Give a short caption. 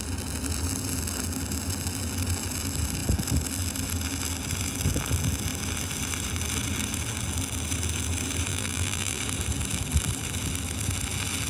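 Stick-welding arc of a 3/32-inch 7014 electrode burning continuously as a bead is run, a steady crackling sizzle with scattered pops. The rod is run on DCEN (electrode negative).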